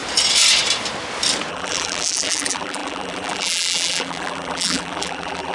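Wood pellets burning in a steel secondary-combustion fire pit, still in the early burn before secondary combustion starts: a steady rushing noise with several short bursts of hissing crackle.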